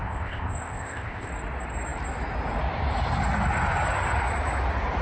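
Wind buffeting the phone's microphone as a low rumble, with a rushing hiss that grows louder about halfway through.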